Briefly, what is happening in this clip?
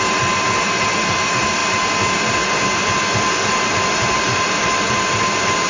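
Kenwood stand mixer motor running steadily as its whisk beats egg whites into meringue: an even whir with a constant whine.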